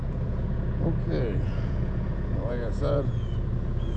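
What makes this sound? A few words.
engine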